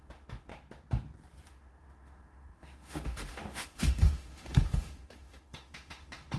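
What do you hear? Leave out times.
Indesit IDC8T3 condenser tumble dryer in its cooldown phase: a steady low hum with irregular clicks and knocks in clusters, typical of laundry tumbling in the turning drum.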